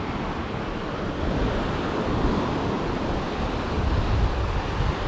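Low surf breaking and washing up a sandy beach in a steady rush, with wind rumbling on the microphone.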